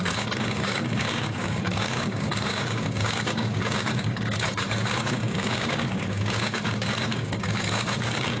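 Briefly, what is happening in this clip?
400 cubic-inch stroker Chevrolet small-block V8 idling through a side exhaust, a steady, loud running sound with no big revs.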